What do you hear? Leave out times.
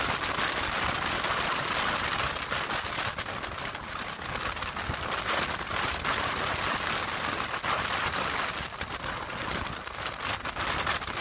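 Steady, loud rush of wind noise over the microphone of a motorcycle cruising at highway speed, with the bike's road noise running beneath it.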